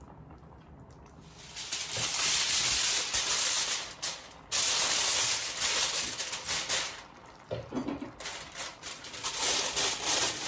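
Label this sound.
aluminium foil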